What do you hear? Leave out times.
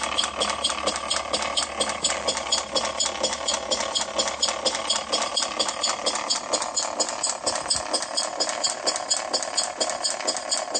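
Hand-built scale-model Corliss engine running slowly, its valve gear and moving parts making a steady, even ticking rhythm.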